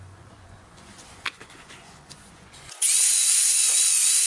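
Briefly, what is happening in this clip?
Angle grinder cutting through the plastic housing of a satellite LNB.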